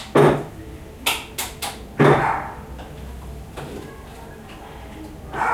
paisaje sonoro café 2 min
paisaje sonoro de una campana de la basura y mi máquina de café, hecho para proyecto colaborativo de TRAMAS, espacios de experimentación artística
te invitamos a ver el proyecto en el que se te invita a colaborar interviniendo estos paisajes